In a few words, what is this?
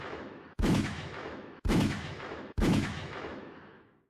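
pistol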